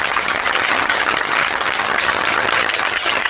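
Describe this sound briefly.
Audience applauding steadily: a dense clatter of many hands clapping.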